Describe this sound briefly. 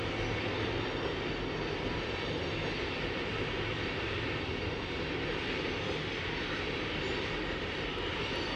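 Freight cars of a long train rolling across a steel trestle bridge: a steady rumble of wheels on the rails that holds an even level throughout.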